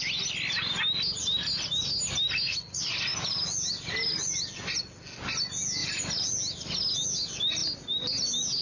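Many birds chirping at once: a dense, unbroken chorus of short, high, mostly falling chirps.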